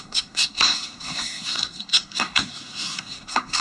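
Foam ink blending tool being brushed and dabbed along the edges of a cardstock card to apply distress ink: a run of short, irregular taps and light scrapes, the sharpest about a second in.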